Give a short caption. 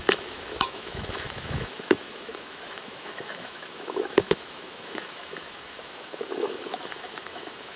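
Underwater ambience picked up by a submerged camera.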